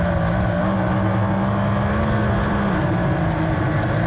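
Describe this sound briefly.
Onboard sound of a 360 winged sprint car's V8 engine.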